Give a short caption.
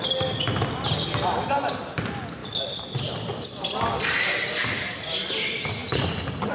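Live basketball play on a hardwood gym floor: the ball bouncing and dribbling, sneakers squeaking in short high squeals, and players' voices, all echoing in the large hall.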